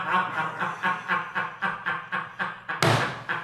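Men laughing hard in rhythmic bursts of about four a second, with a sharp thump about two and a half seconds in.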